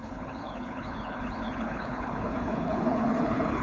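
A road vehicle passing by, its noise growing louder to a peak about three seconds in and then starting to fade.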